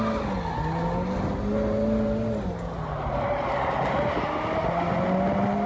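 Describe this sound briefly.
Drift car engine held at high revs, rising and falling several times through a run as the tyres skid.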